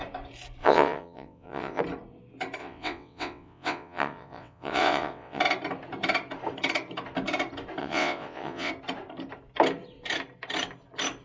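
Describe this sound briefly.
Steel ratchet chain binder being cranked on a flatbed trailer to loosen the tie-down chain on a tractor.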